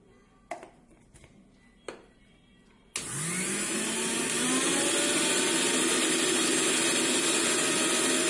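A Philips mixer grinder's motor switches on about a third of the way in, its whine rising as it spins up, then runs steadily, blending semolina batter in the steel jar. A couple of light knocks come before it starts.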